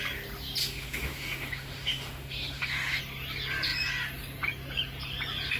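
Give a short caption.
Many birds chirping and calling in short, overlapping notes, over a steady low hum, with a few sharp clicks.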